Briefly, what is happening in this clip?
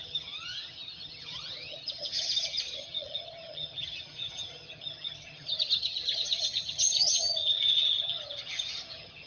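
Morning chorus of wild songbirds: many overlapping chirps and songs.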